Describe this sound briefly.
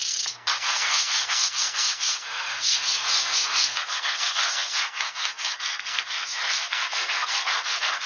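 A deck scrubber brushed back and forth over wet porphyry paving slabs with patio slab cleaner, scouring off green algae growth.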